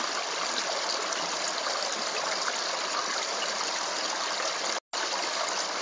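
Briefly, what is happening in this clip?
Stream babbling steadily over rocks, a continuous rush of flowing water.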